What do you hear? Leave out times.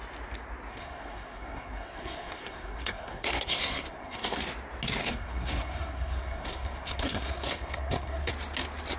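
Hand-weeding and scraping soil with a small metal dustpan.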